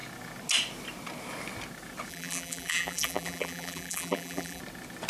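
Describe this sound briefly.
Chewing a bitten milk chocolate toffee caramel close to the microphone.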